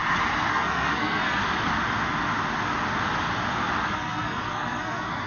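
DC rapid charger running a CHAdeMO charge at about 108 A: a steady, even whoosh of its cooling fans with a faint low hum.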